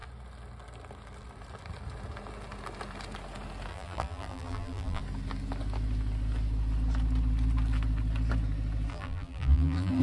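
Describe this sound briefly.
Jaguar XKR's supercharged V8 approaching at low speed and passing close by, its steady engine note growing louder.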